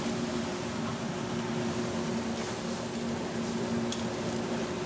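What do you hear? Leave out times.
Dry-aged porterhouse steaks sizzling on a steakhouse broiler grill, with scattered clicks of metal tongs against the grate as the steaks are moved and turned, over a steady low hum.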